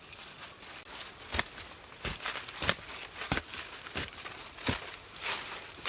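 A wooden digging stick striking and prying into a hard, dry termite mound, about six sharp knocks at uneven intervals, with clods of earth cracking off and crumbling down between them.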